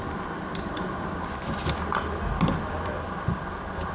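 Irregular small clicks and taps of a Ulefone Armor X3 smartphone's screen assembly and housing being handled and pressed together by hand, with two louder clicks around the middle.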